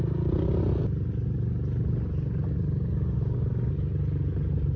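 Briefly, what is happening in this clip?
Honda PCX 150 scooter's single-cylinder engine running steadily at low speed.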